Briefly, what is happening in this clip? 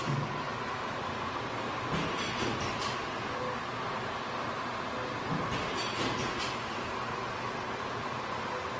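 Automatic shrink-wrapping line with heat shrink tunnel running: a steady blower noise with a high hum.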